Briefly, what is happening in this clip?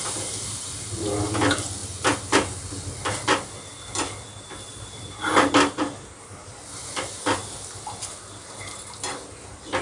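Water added to hot fried masala in a frying pan sizzling, with a slotted spatula scraping and clicking against the pan as the gravy is stirred.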